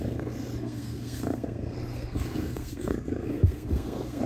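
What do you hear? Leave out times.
Kitten purring steadily while a hand strokes its fur, with rubbing sounds over the purr.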